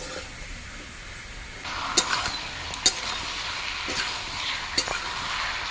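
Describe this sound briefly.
Capsicum, tomato and green chillies frying in oil in a metal kadai, sizzling steadily, while a metal spatula stirs them with frequent sharp clicks and a few heavier knocks against the pan.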